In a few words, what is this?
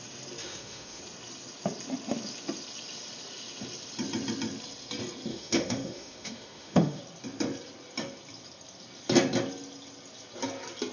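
ladle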